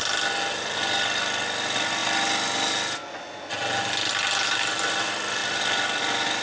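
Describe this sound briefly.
Turning gouge cutting a spinning golden cypress (Cupressus macrocarpa) spindle on a Record Power Coronet Herald wood lathe.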